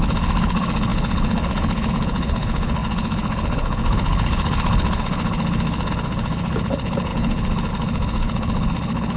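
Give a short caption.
Small boat motor idling steadily.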